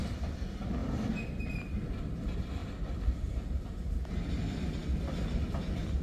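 Freight tank cars rolling past on steel wheels: a steady rumble and clatter over the rails, with scattered knocks and a brief wheel squeal about one and a half seconds in.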